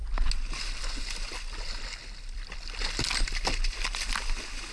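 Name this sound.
fish splashing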